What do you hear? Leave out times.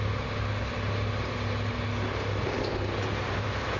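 Diesel engine of a Cat 329E LN hydraulic excavator running steadily under load, a constant low drone.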